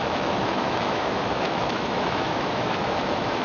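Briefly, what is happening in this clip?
Steady, even rushing noise with no distinct events, only a few faint ticks.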